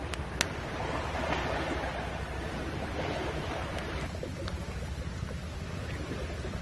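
Steady rush of wind on the microphone and surf, with a couple of sharp clicks about half a second in.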